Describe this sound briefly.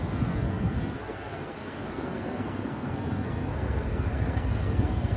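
City street traffic noise, cars passing on the road.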